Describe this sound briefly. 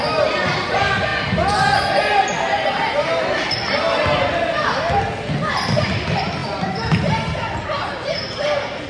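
Youth basketball game in a gym hall: a basketball bouncing on the hardwood floor amid the echoing chatter and shouts of spectators and players.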